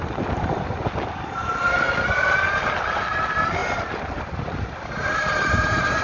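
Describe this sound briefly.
Electric mountainboard motors whining over a steady rumble of wheels and wind.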